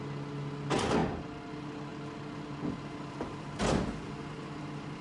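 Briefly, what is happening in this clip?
Rear-loader garbage truck.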